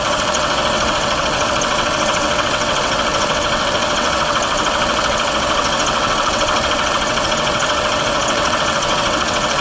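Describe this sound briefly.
9.5mm film projector running.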